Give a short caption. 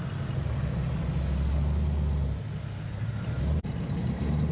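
Classic car engines running at low revs, a deep rumble that rises and falls in loudness.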